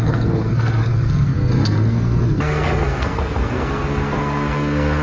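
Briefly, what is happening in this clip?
Snowmobile engine running under way, its pitch rising and falling with the throttle as the sled is ridden along a bumpy trail.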